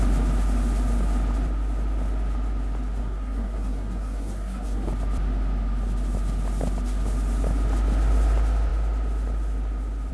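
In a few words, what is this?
drone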